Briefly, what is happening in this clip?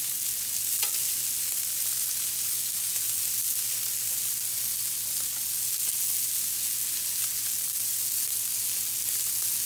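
Steak and sliced peppers and onions sizzling steadily on a Blackstone flat-top griddle. A steel spatula scrapes and clacks against the griddle plate as the vegetables are tossed.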